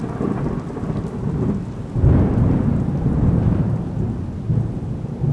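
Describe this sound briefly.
Thunderstorm: two long rolls of thunder.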